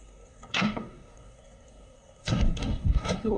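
A short sharp sound about half a second in, then, from about two seconds in, a door being pushed open with thumps and knocks, and a short cry that falls in pitch near the end.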